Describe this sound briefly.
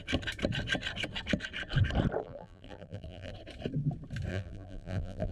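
Underwater scraping and rubbing against a boat's propeller shaft by the cutlass bearing, working wrapped braided fishing line free: a run of rapid rasping strokes with irregular knocks, in uneven spells.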